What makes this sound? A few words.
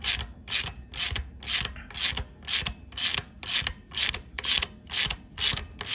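ratchet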